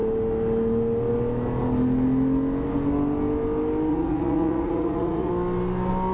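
Porsche 911 GT3's 4.0-litre flat-six, fitted with a BRE straight-through exhaust, revving hard through a gear, its pitch climbing steadily for about seven seconds. Near the end the pitch drops at a manual upshift taken short of 8,000 rpm. Heard from a car driving alongside.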